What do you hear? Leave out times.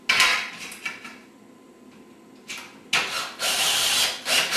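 Cordless screw gun driving screws through a skylight shade's pre-drilled side rail into the wall of the skylight box, in short bursts.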